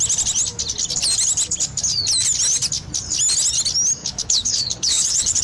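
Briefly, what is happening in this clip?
Bird-lure recording of many small songbirds chattering.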